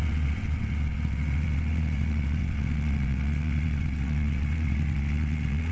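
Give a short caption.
Motorcycle engine running at a steady cruise while riding, its low note holding even.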